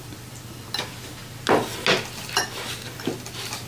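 A metal fork clinking against a dinner plate: a few sharp clinks, the two loudest in quick succession a little under two seconds in, then two fainter ones.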